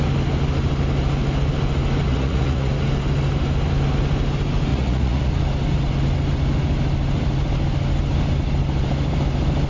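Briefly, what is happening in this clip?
Robinson R44 Raven II helicopter in steady cruise, heard from inside the cabin: its rotors and six-cylinder piston engine make a constant low drone over a wash of noise.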